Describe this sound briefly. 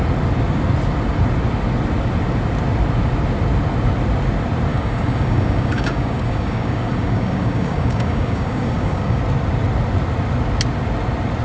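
Steady low rumble of a 2013 Lexus hybrid heard from inside its cabin, with a few faint clicks.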